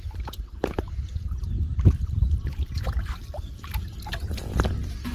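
Splashing in shallow muddy water as fish thrash and a child wades: a string of short splashes, the loudest about one and a half seconds in, over a steady low rumble.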